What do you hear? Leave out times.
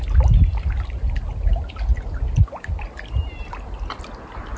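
Water trickling and lapping, with a gusty low rumble coming and going.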